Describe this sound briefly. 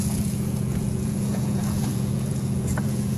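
Steady low hum of a fishing boat's running engine.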